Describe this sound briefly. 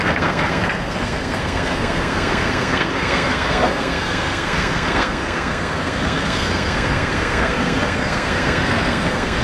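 Hydraulic breaker hammer on a Caterpillar 325D L excavator pounding concrete, a rapid, steady run of blows.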